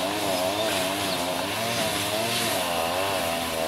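A motor running steadily, its pitch wavering up and down about three times a second.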